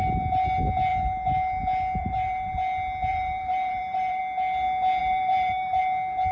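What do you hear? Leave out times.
Japanese level-crossing alarm ringing steadily in its repeating 'kan-kan' pattern while the warning lights flash.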